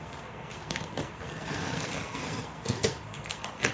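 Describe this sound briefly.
A cardboard shipping box being handled and worked at its packing tape with a small hand tool. There is rustling and scraping of cardboard.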